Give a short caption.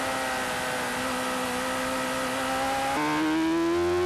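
Racing motorcycle engine recorded from an onboard camera, held at a steady, slowly sinking pitch while leaned through a long corner.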